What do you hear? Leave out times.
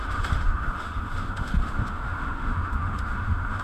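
Electric scooter being ridden at speed.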